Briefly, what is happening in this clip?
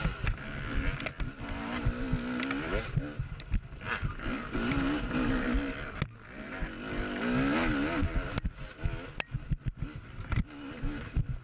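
Dirt bike engine revving up and down again and again as it is ridden hard along a rough wooded trail, heard from the rider's chest, with a constant rumble and knocks from the ride.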